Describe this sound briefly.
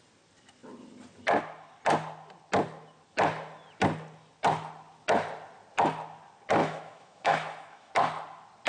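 Heavy blows of a tool on wood: a few separate strikes.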